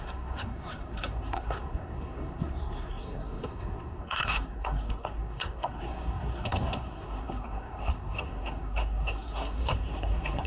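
Small irregular clicks and ticks as a screwdriver turns out the four screws holding the unit inside a plastic door-mirror housing, with a louder clatter about four seconds in. A low rumble runs underneath.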